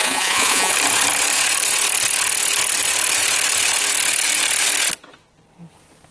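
Cordless electric ratchet running, spinning a battery bolt out, with a steady motor whir that cuts off suddenly about five seconds in.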